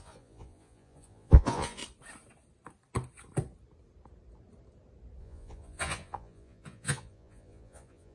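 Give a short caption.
Sharp plastic clicks and clatters from handling a DVD disc and its black plastic keep case: the disc is pressed onto the case's hub and the case snapped shut.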